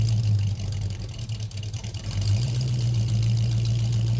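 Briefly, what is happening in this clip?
Carbureted 1984 Ford Mustang 5.0L V8, breathing through headers, an H-pipe and a Flowmaster Flow FX cat-back exhaust, idling steadily just after a cold start.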